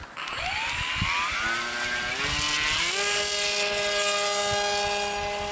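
Homemade radio-controlled autogyro's motor and propeller whining up in pitch in steps as it is throttled up for launch, then holding a steady whine in flight and cutting off suddenly near the end.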